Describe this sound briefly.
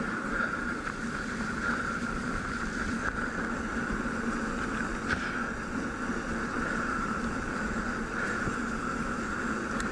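Specialized Fuse hardtail 29er mountain bike being ridden along a wet trail: a steady rolling hum of tyres and drivetrain, even throughout, with no big knocks or impacts.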